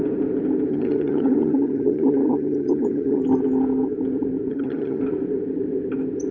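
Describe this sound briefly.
Installation soundscape: a steady low drone of several held tones, with trains of rapid, very high-pitched, cricket-like chirps coming and going over it.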